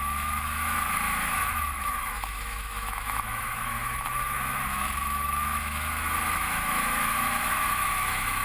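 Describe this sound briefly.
Porsche 911 GT3's flat-six engine driving the car on the road, under heavy wind and road noise.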